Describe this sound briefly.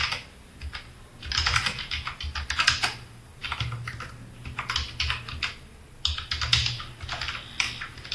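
Logitech K480 Bluetooth keyboard's round keys being typed on: quick runs of key clicks in about four bursts, with short pauses between them.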